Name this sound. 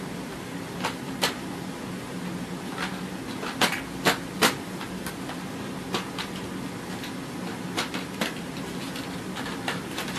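vacuum cleaner parts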